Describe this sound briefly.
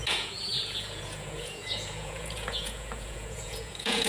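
Washing fluid splashing and sloshing in a metal tray as tractor front-hub parts are scrubbed with a brush, in several short bursts with small knocks of the parts against the tray. Faint bird chirps.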